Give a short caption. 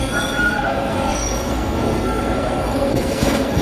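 MBTA Blue Line subway train pulling into the station, a steady rumble with its wheels squealing in several high tones.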